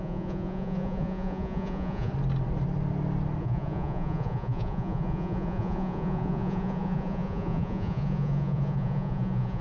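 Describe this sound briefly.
Subaru WRX STi turbocharged flat-four through a Magnaflow stainless steel cat-back exhaust.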